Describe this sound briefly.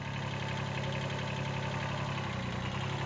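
Compact tractor's engine running while its front-end loader bucket pushes soil back into a trench, the engine note shifting as it works.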